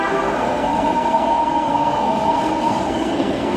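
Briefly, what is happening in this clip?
Kobe Municipal Subway 1000 series electric train pulling out of an underground station.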